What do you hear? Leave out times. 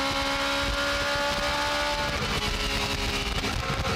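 Legend race car engine heard from inside the cockpit, running hard at speed.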